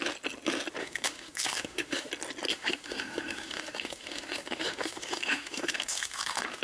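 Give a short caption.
Close-miked biting and chewing of a crispy fried chicken tender from Raising Cane's, with dense, irregular crunches of the fried breading.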